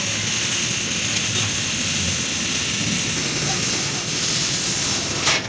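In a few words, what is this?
cutting torch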